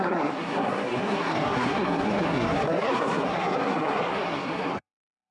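Jet engines of a Turkish Airlines Airbus A321-200 on its landing roll: a loud, steady rushing noise, with a thin high whine joining about one and a half seconds in. The sound cuts off suddenly about five seconds in.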